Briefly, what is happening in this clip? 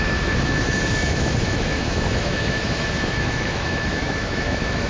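F-4EJ Kai Phantom II jets with their J79 turbojets idling on the ground: a steady roar under a constant high whine.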